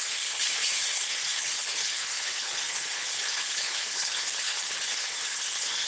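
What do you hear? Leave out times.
Steam locomotive 2705 passing close, its open cylinder drain cocks blowing a loud, steady hiss of steam.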